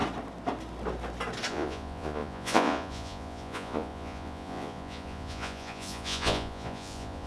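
Scattered knocks and clicks of containers and kitchen items handled on a counter, the loudest about two and a half seconds in, over the low steady hum of a microwave oven running while it melts butter.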